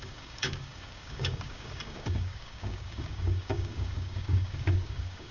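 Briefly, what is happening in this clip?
Soft steady patter like light rain.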